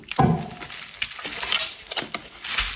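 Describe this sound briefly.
Phillips screwdriver turning out a screw from a combat helmet shell, with hand-handling noise.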